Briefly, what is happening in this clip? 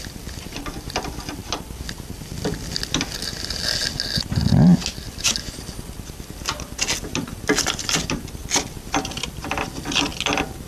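Small metal clicks and ticks of an open-end wrench and cast-iron change gears being handled on an Atlas lathe's gear train as the stud nut is tightened.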